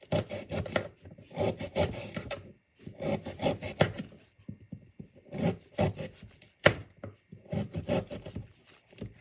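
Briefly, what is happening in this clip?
A kitchen knife cutting carrots on a cutting board: irregular sawing strokes and sharp knocks of the blade striking the board.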